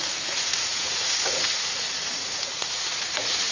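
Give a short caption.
Chopped red onions sizzling in hot oil in a frying pan just after going in, stirred with a spatula that clicks against the pan now and then.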